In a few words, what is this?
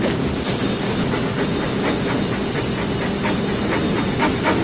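dog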